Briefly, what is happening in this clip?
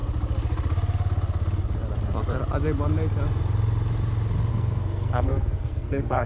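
Motorcycle engine running at low speed as the bike rolls slowly along, a steady low pulsing thrum. A voice is briefly heard a few times over it.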